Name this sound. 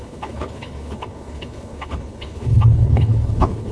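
turn signal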